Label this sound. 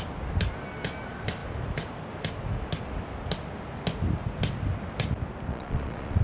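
clicking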